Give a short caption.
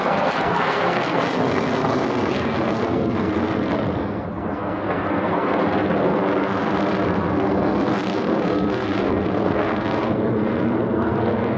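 Dassault Rafale fighter jet flying overhead with its twin jet engines running: a loud, steady jet noise whose tone slowly sweeps down and back up as the aircraft moves across the sky.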